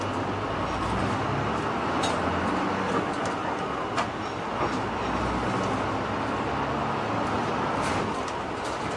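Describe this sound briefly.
Route bus engine running with road noise inside the passenger cabin; the engine note steps up and down a few times, and occasional sharp rattles and clicks come from the bus fittings.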